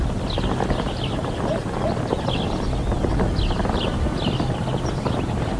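Outdoor rural ambience: short, high bird chirps repeating every half second to a second over a low, steady rumble.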